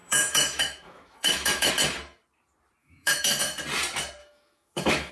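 Metal mesh sieve rattled and knocked against a stainless steel mixing bowl while sifting flour. It comes in four bursts of quick, ringing metallic clinks.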